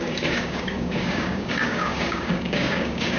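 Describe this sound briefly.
Hands mixing soft dough in a plastic bowl: faint, irregular squishing and rubbing noises.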